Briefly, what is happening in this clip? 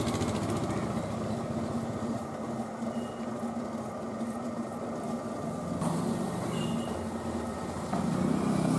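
Motor-driven potter's wheel running with a steady hum while wet clay is thrown into a pot by hand.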